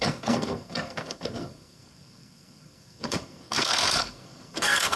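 Inkjet printer starting a print job: a run of mechanical clicks and ticks, a short pause, then a loud whirring clatter about four seconds in as its front cover and output tray open. A fast, busy rattle of the paper-feed mechanism starts near the end.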